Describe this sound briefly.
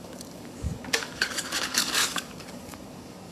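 Chrome trading cards handled by hand.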